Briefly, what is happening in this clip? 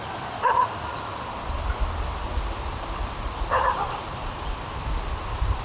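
Short animal calls, four single barks or caws.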